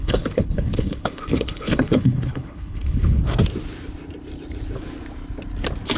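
Handling noise on a fishing boat: a run of soft knocks and thumps as a crappie flops on the carpeted deck and is picked up. A steady low hum follows, then a louder knock near the end as the live well lid is opened.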